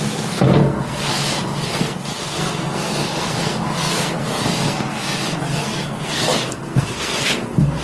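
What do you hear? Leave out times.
Whiteboard eraser rubbing marker writing off a whiteboard in quick, repeated back-and-forth strokes. A few sharper knocks stand out.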